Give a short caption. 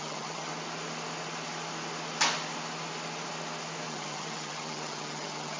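Steady ventilation hum throughout.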